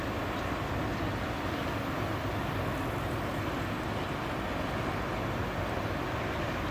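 Passing cargo ship's engine giving a steady low drone.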